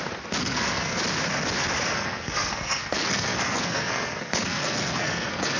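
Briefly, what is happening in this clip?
Aerial fireworks shells bursting one after another, loud and nearly continuous.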